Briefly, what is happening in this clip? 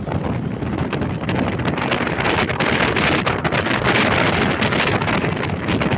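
Heavy wind buffeting the microphone from the open door or window of a moving passenger train, over the train's steady running noise.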